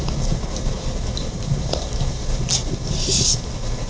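Room hum in a conference hall with a few light knocks and a brief rustle, handling noise as the floor passes to the next questioner.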